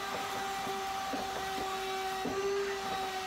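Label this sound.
vacuum cleaner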